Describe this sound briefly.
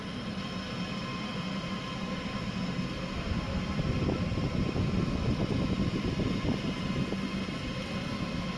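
Delta WASP 3MT large delta 3D printer running, heard from inside the hollow vase it is printing: a steady mechanical hum with several constant whining tones from its motors and fans.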